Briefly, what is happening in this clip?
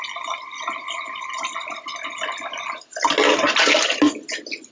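Tap water running steadily into a stainless steel sink while raw shrimp are cleaned under it.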